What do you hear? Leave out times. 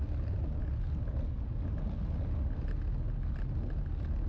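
Steady wind rumble on the microphone of a moving bicycle, with tyre and road noise underneath.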